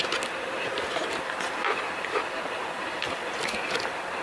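Light handling sounds: a few soft clicks and taps, one sharper click about one and a half seconds in, over a steady faint hiss.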